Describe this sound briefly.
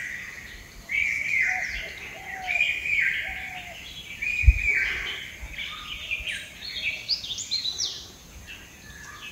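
Several wild birds calling and singing, with short chirps and whistled phrases overlapping one another.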